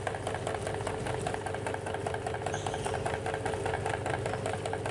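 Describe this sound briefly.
Belt-driven cast aluminium meat grinder running steadily, its auger turning with a steady hum and a fast, even rattle.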